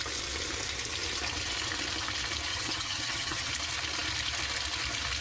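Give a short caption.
Steady rush of water pouring in through a pipe and filling a homemade plastic sieve filter box.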